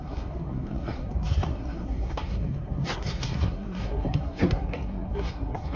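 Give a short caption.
Soft, irregular crunching and swishing of feet moving through deep powder snow, over a low steady rumble.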